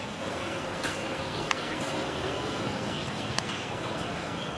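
Steady background hubbub with birds chirping over it, and a couple of sharp clinks of metal cutlery against a plate.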